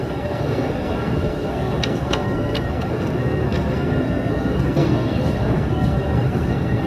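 A 1995 KONE inclined traction elevator running: a steady mechanical rumble with several steady whining tones, and a few sharp clicks in the first half.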